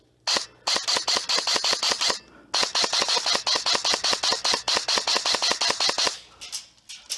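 Electric airsoft rifle (Amoeba AM-014 Honey Badger AEG) firing on full auto in two long bursts of rapid, evenly spaced shots. The first burst lasts about two seconds, and the second, after a short break, about three and a half seconds.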